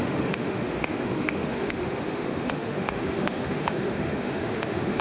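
Steady rushing water of a stream or river, with a constant high-pitched hiss over it and a few faint scattered ticks.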